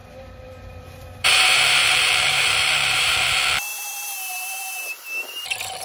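Corded power drill boring into a cured concrete pier: a loud, even grinding hiss for about two seconds, then a quieter steady high whine.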